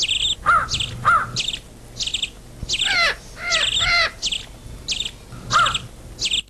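Birds calling: a run of short, high chirps about two a second, some with lower falling notes. The calls stop suddenly near the end.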